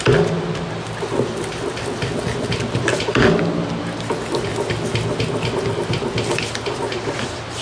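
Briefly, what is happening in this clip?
An ink blending tool dabbed and rubbed over card, giving soft small scuffs and taps.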